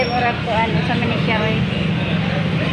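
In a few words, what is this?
traffic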